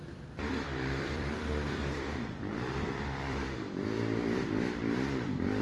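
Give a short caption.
Off-road vehicle engines across several short clips. First a 4x4's engine runs steadily while driving.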